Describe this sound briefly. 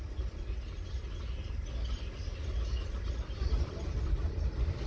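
Cabin sound inside an Alexander Dennis Enviro 300 single-deck bus on a Scania chassis while it is under way: a steady low engine and road rumble.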